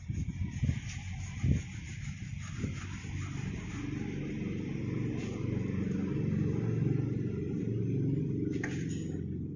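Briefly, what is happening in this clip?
A steel strike-off bar scraped and knocked across rammed moulding sand in a moulding box, levelling off the excess sand.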